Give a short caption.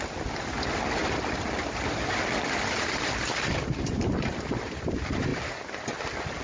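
Rain and gusty wind buffeting the microphone, a rushing noise that swells and dips.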